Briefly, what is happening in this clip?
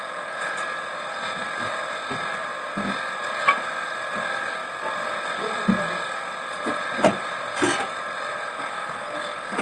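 Kitchen utensils and containers being handled and set down on shelves.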